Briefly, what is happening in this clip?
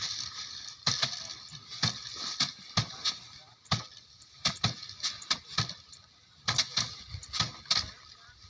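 Bundles of rice stalks beaten by hand against wooden threshing frames by several workers.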